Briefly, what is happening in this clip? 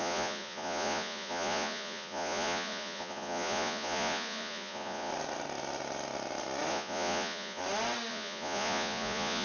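See-through Wankel rotary engine revving hard in repeated quick blips, its pitch sweeping up and falling back.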